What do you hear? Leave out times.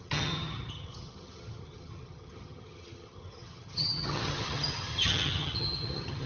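Basketball thumping on a gym floor several times at irregular intervals, echoing in a large hall, with a few short high squeaks and players' voices in between.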